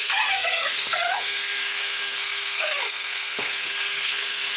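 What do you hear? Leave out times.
Electric air pump running steadily while inflating a vinyl air sofa bed: a loud, even rushing hiss over a constant hum.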